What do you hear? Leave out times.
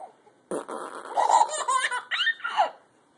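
A four-month-old baby laughing and squealing in short bursts.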